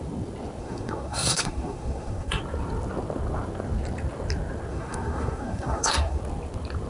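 A person eating crispy fried fish close to a clip-on microphone: soft wet chewing with several sharp crunches as she bites, the loudest about a second in and about five and a half seconds in.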